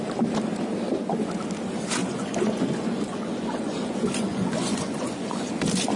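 Wet fishing net being hauled by hand over the side of a small boat, with water splashing and dripping off the mesh and a few knocks against the hull. The knocks come at about one and a half and four seconds in, and a burst of splashing and knocking near the end is the loudest part.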